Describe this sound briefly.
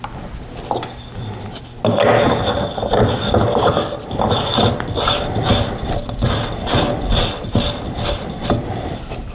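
Metal parts of a tap-sharpening fixture on a tool and cutter grinder being fitted and turned by hand. A few light clicks.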